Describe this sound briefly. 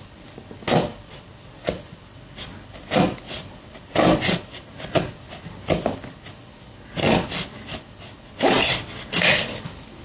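Knife blade slitting the paper seal sticker along the lid of a cardboard phone box: a series of short, irregular cuts and scrapes.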